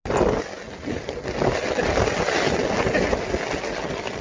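Strong wind buffeting a phone's microphone in a steady rushing noise with a low rumble.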